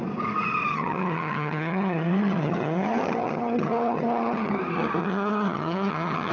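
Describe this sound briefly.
Ford Fiesta rally car doing donuts: the engine is held at high revs, wavering up and down, with the tyres squealing and skidding on asphalt.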